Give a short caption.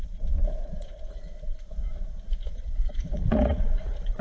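Muffled underwater noise as a diver moves a speargun through the water: a low rumble with many small clicks and knocks.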